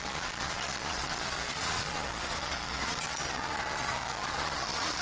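Industrial sewing machines running in a workroom: a steady hum and whir, with a couple of faint clicks midway.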